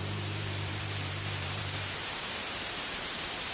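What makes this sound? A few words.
tv static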